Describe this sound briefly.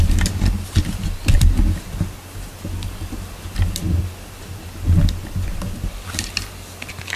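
Close handling noise: low knocks and rubbing near the microphone.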